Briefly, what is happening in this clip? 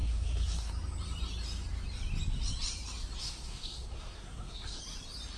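Closing sound bed.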